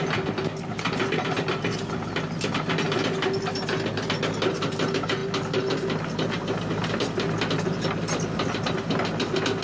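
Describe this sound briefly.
CAT 312 excavator's diesel engine running steadily, with a dense, rapid mechanical clatter over it.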